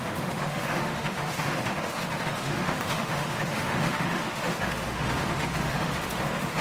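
Steady rain ambience, an even patter of drops, with a low hum joining about two thirds of the way through.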